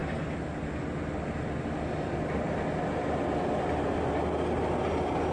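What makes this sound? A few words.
truck engine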